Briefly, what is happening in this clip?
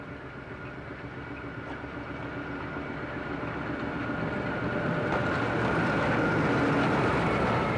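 BR Class 14 diesel-hydraulic shunter with a Paxman Ventura V6 diesel engine, approaching and passing close by under power.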